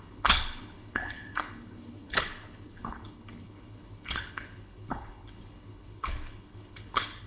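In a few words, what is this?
water bubbles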